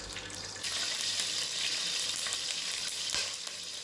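Whole spices, bay leaves among them, sizzling in hot coconut oil in a stainless steel pot. The sizzle jumps up sharply about a second in, as the spices hit the oil, and then holds steady.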